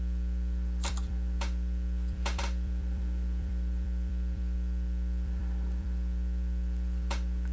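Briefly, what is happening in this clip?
Steady electrical mains hum.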